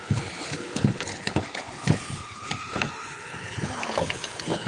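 Irregular knocks and thumps as a hooked fish is hauled from the water and swung aboard a fishing boat, over a steady thin whine.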